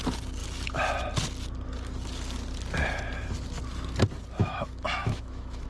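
Light clicks and knocks from food containers and bags being handled, several times, over a steady low hum.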